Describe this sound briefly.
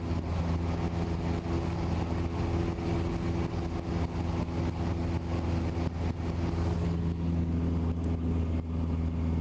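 Cessna 172 Skyhawk's piston engine and propeller in cruise flight, a steady drone heard from inside the cabin.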